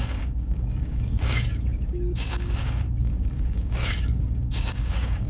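Dry rice grains scooped with a miniature shovel and tipped into a plastic toy trailer bed: about five short hissing rushes of pouring grains, roughly a second apart.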